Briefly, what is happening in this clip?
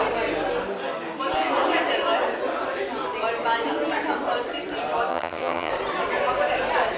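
Speech: a woman talking over background chatter from other people.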